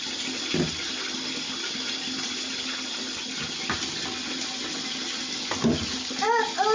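Bath tap running steadily into a tub, with three sharp knocks spaced a couple of seconds apart. Near the end a toddler's short high calls rise and fall.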